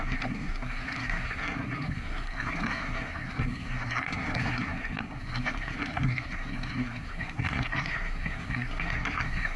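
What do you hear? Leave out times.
Water splashing and trickling as a K1 racing kayak is paddled, with irregular small splashes from the paddle blades over a steady low hum.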